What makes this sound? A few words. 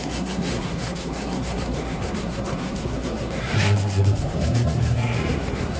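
pencil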